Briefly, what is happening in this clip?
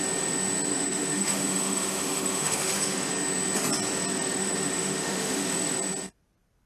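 Alexanderwerk roller compactor with its microbatch unit running.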